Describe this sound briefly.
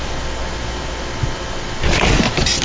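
Cardboard packaging sleeve scraping and sliding against a hard plastic carrying case as it is handled.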